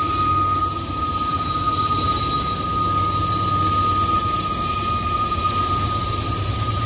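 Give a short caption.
Diesel freight train passing close: locomotive engine rumble and steel wheels on rail, with a steady high wheel squeal on the curve.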